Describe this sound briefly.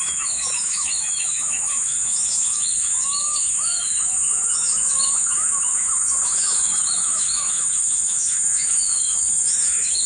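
Birds calling in the forest: many short, repeated chirping notes, over a steady high-pitched whine.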